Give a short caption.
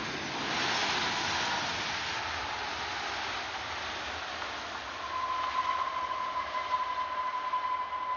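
Boeing 737 airliner jet engines. The noise builds as the plane comes close, with whining tones that slide down in pitch as it passes.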